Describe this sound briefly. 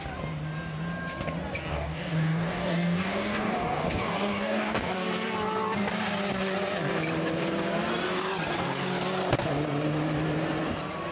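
Rallycross Supercars' turbocharged four-cylinder engines revving and lifting through a corner, with tyre noise on the track.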